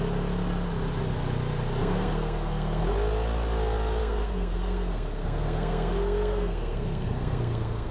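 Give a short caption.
Off-road side-by-side buggy engine running under load, its note rising and falling repeatedly as the throttle is worked over rough ground.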